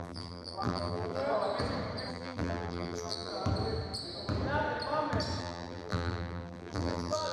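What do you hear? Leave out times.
A basketball bouncing repeatedly on a hardwood court, with sneakers squeaking and players calling out, echoing in a large, mostly empty hall.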